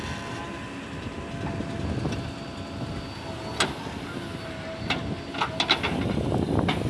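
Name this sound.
backhoe loader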